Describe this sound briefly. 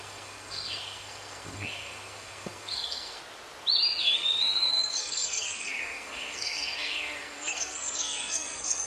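Forest birdsong, with several birds calling and one whistled call that rises and falls recurring many times.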